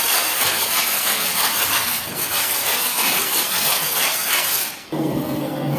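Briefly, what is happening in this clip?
Stiff push-broom bristles scrubbing a soapy, wet rug, a steady rough swishing.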